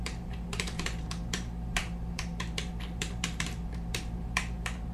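Typing on a computer keyboard: irregular key clicks, about four or five a second, over a steady low hum.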